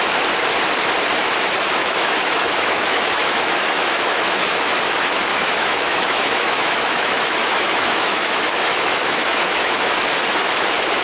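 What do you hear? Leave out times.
Rain-swollen, muddy stream rushing down a rocky cascade: a steady, loud rush of water.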